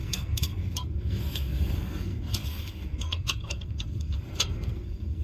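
Light metallic clicks and clinks, about a dozen at irregular intervals, from the folding metal handles of a stainless steel camping pot being turned round.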